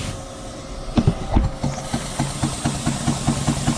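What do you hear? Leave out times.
A small brass model steam engine with a flyball governor running on the bench, hissing with a rapid, regular beat of exhaust.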